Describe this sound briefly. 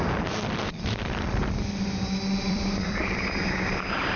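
Electric motors and propellers of a TBS Discovery quadcopter, heard through its onboard camera: a steady buzzing hum whose pitch shifts up and down a few times with the throttle, under a rushing air noise that swells and fades several times.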